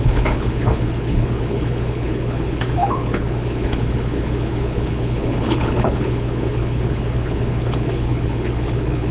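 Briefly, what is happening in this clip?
A few knocks.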